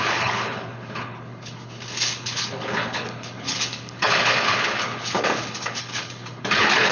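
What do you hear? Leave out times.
Foil-covered glass baking dish pulled out of an oven over the wire rack and set down on the open oven door.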